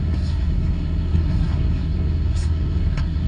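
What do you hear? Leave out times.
Steady low hum of a Peterbilt semi truck's diesel engine idling, heard inside the cab. Over it come scattered knocks and clatter of gear and a frying pan being handled.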